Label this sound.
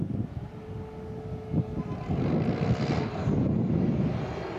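logging yarder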